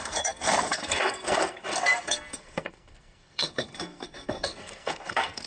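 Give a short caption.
Rubbish rustling and clinking as gloved hands dig through a steel drum bin, shifting plastic packaging, cardboard boxes and containers.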